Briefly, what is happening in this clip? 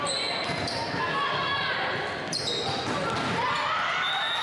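Indoor volleyball being played in a large echoing gym: the ball bouncing on the hardwood floor and being struck, with players and spectators calling out and chattering.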